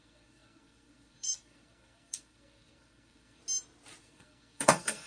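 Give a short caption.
Phoenix electric motor spinner driving its flyer while flax is spun.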